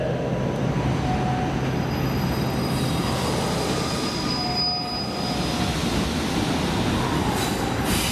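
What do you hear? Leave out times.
Crystal Express diesel train rolling along a station platform, its wheels squealing on the rails over the steady run of the train.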